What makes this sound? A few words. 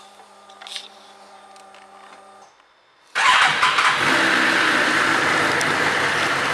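motorcycle engine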